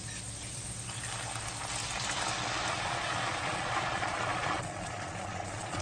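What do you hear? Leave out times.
Diced zucchini, carrot and chicken breast sizzling in a nonstick wok, with small clicks and scrapes from the spatula as it is stirred.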